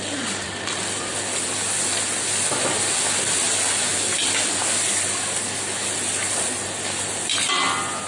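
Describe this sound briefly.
Paratha dough frying in hot ghee in a steel karahi.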